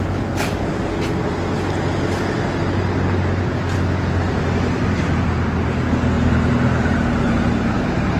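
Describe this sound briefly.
Steady low hum of road traffic.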